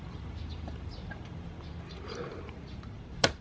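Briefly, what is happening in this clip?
Meat cleaver chopping raw chicken on a wooden chopping board.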